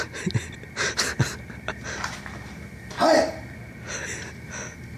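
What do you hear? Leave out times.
A katana cutting through the air in a sword kata: a quick series of short whooshes mixed with the swordsman's sharp breaths.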